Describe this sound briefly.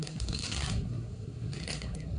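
Thick white pith being torn and peeled off a pomelo by hand, in three short rasping pulls.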